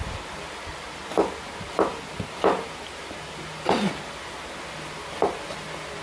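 Kitchen knife cutting a carrot on a wooden chopping board: five separate sharp cuts, unevenly spaced, each knife stroke striking the board.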